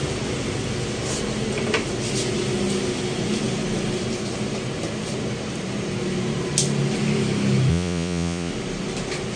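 A ladle stirring thick coconut milk with glutinous rice balls in a metal wok, with a few sharp clicks of the ladle against the pan, over a steady low appliance hum.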